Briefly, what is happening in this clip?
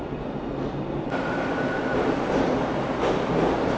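TTC subway train pulling into an underground station and rolling past the platform, growing louder as it comes alongside.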